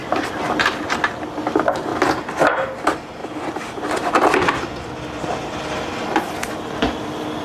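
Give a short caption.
Irregular hard knocks and clatter as the jar and base of a Vitamix blender are lifted, shifted and set down on a wooden cutting board.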